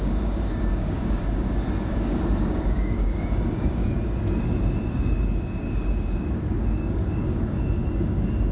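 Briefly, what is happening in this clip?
Boeing 737-500's CFM56-3 jet engines heard from inside the cabin.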